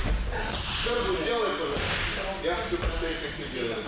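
Bodies and hands slapping onto the training mat as wrestlers are thrown and break their falls: a few sharp smacks, the clearest about a second in and again about two seconds in, over voices in the hall.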